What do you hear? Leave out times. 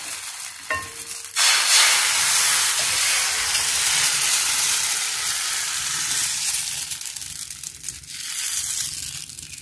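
Crêpe batter poured into a hot non-stick frying pan, sizzling.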